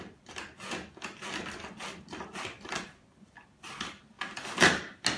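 A radish being sliced on a red plastic handheld mandoline: quick, repeated scraping strokes across the blade, about three a second. The loudest two come just after four and a half seconds in, then the slicing stops.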